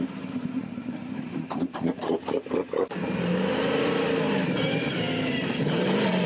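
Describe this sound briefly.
Modified drift cars' engines running as the cars roll past in a queue.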